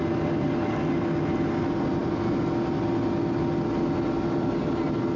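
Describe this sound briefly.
Boeing 737-800 cabin noise while the airliner rolls on the ground: the CFM56 turbofan engines give a steady roar with several held hum tones over a low rumble.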